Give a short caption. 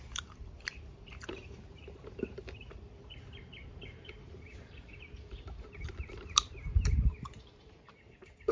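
Close-miked mouth sounds of a person chewing and sipping an iced tea drink through a wide straw: small wet clicks throughout.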